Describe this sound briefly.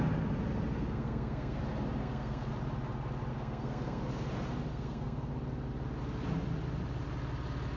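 Scania T113 concrete mixer truck's 11-litre straight-six diesel idling steadily, with a few knocks and clanks.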